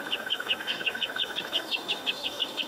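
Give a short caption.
Bog birds singing.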